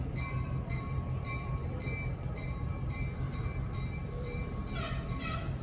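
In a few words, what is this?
train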